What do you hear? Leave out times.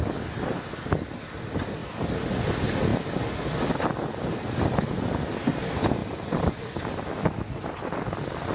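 Steam hissing from SR West Country Class steam locomotive 34027 Taw Valley as it moves slowly along the platform, mixed with wind rumbling on the microphone; no regular beat stands out.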